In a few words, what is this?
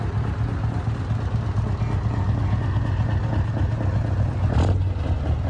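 truck engine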